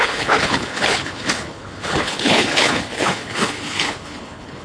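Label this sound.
dog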